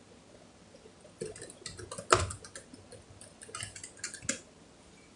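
Typing on a ThinkPad X1 Carbon Gen 7 laptop keyboard: a quick run of soft key clicks lasting about three seconds, with one sharper keystroke about midway, as a disk-unlock password is entered.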